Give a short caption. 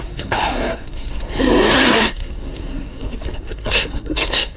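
Close-miked eating of instant cup noodles.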